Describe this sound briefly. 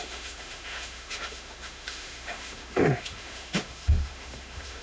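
A metal spoon clinking and scraping in a stainless-steel bowl, mixing rice, with scattered knocks. A few brief low thumps come later.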